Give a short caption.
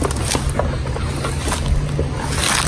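Footsteps crunching through dry leaves, dead sticks and brush.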